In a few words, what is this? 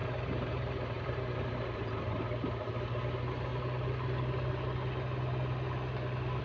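tractor engine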